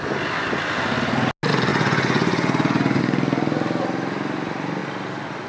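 Small engine running with a fast, even chug. It is loudest just after a brief dropout about a second in, then slowly fades.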